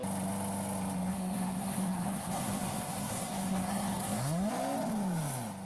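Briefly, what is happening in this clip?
Lamborghini Aventador V12 engines idling and being blipped.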